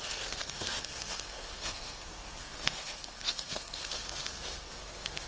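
Irregular light clicks and taps over a steady hiss, the sharpest one about halfway through: footsteps and handling noise from someone walking through an RV's interior.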